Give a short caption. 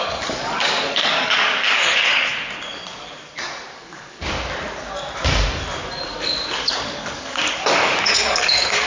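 Table tennis ball clicking off rackets and table during doubles rallies, echoing in a large sports hall, with voices and shouts from around the hall.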